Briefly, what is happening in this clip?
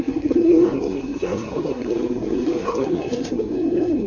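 Domestic tournament pigeons cooing in a steady, unbroken low warble.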